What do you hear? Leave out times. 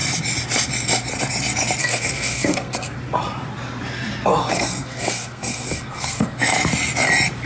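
Rustling, scraping and small clicks from containers and ingredients being handled at a kitchen counter.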